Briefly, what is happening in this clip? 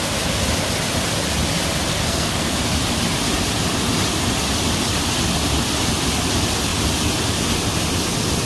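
Waterfall rushing.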